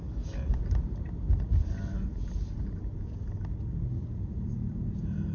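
Road and tyre rumble inside the cabin of a Tesla electric car while it is driving. A low steady hum joins near the end.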